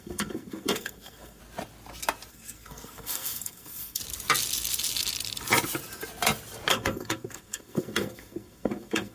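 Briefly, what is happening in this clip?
Hands handling and opening tin and plastic slime containers: scattered clicks, taps and scrapes of lids and cases.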